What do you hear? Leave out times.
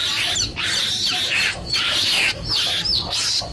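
Mongoose lure recording: loud, rapid, high-pitched peeping of chicks, mixed with mongoose calls, playing without a break.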